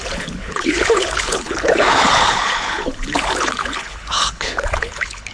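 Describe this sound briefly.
Kayak paddle strokes: water splashing and dripping off the blade, with a few light knocks against the hull, in three louder stretches.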